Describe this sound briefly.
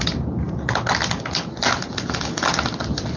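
Crinkling of a plastic snack-treat wrapper being handled, heard as a run of small irregular crackles and clicks.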